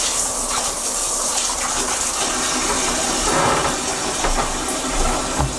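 Hot water running steadily from a kitchen tap.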